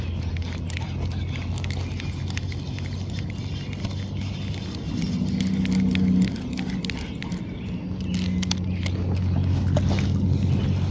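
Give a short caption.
Light clicks and small knocks from a fishing rod and reel being handled and cranked, over a steady low hum.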